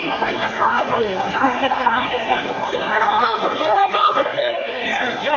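Press photographers calling out over one another: a steady babble of overlapping voices.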